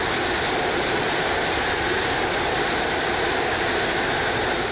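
Saab Gripen E's General Electric F414G turbofan running at full power in afterburner during a ground run, a loud, steady rushing noise of jet exhaust.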